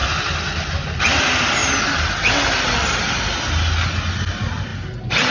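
Corded electric drill running in short trigger bursts. Each burst starts with a quick rise in pitch and then slowly sinks, and the drill cuts out briefly about a second in and again near the end. It is powered from a newly wired outdoor outlet, and its running shows that the outlet works.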